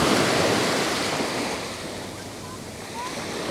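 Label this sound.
ocean waves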